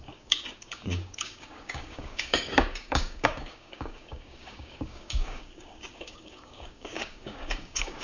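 Close-miked eating at a table: chewing and mouth sounds, with chopsticks and spoons clicking and tapping against bowls and plates in a run of short, sharp clicks.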